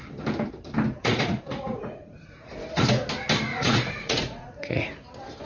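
Metal clicks and knocks from a cooker hood's carbon filter panel in its metal frame being slid back into the hood and pushed into place, about a dozen sharp clacks spread irregularly over a few seconds.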